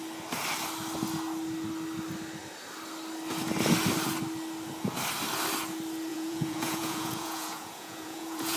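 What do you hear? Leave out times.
GutterVac gutter vacuum sucking pine needles and debris out of a roof gutter through its pole hose nozzle: a steady rush of suction with a humming tone. The sound swells and dips as material is drawn in.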